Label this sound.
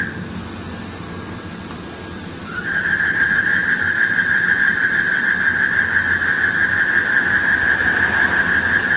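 frog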